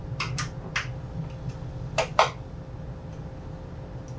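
Small metallic clicks and taps from a screwdriver and a short steel bolt as the bolt is fitted into the fuel-cap mounting ring of a motorcycle tank. Three light clicks come in the first second and two louder ones a little after two seconds, over a low steady hum.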